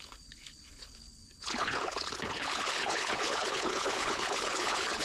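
Muddy water splashing and sloshing in a large washbasin as a toy is plunged in and swished around. It starts suddenly about one and a half seconds in after a quiet start and keeps going.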